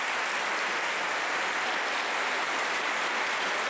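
Audience applauding steadily, a dense even clapping with no letup.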